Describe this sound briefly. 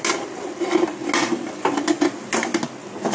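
Metal clinks and clacks of a pressure cooker's lid being fitted and closed onto the cooker: a series of sharp knocks over a low, steady background sound.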